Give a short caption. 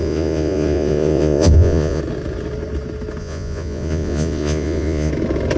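A car's electric power seat motors whirring as the seat is adjusted.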